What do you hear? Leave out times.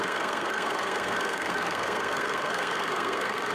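Steady mechanical clatter of a film projector running.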